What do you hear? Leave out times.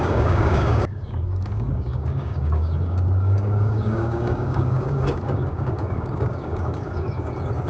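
Narrow-gauge heritage electric tram running along its track: a steady rumble of wheels on rail with repeated clicks.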